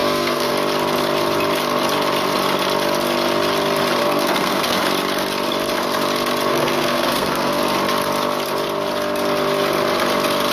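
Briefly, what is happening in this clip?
The motor driving a homemade wooden corn sheller runs steadily.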